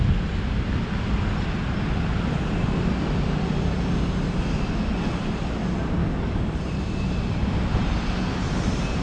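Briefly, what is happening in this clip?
Steady low rumble of city engines and traffic.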